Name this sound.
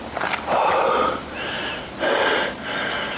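breathing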